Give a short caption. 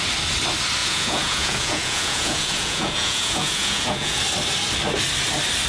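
Steam locomotive, the NZR Ww class tank engine Ww 480, hissing loudly with escaping steam.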